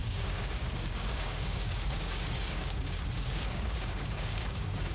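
Heavy rain pouring onto a car's windshield and roof, heard from inside the car, with a steady low rumble underneath.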